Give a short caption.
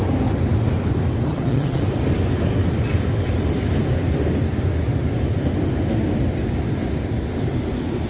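Alexandria Raml line electric trams running past on street track.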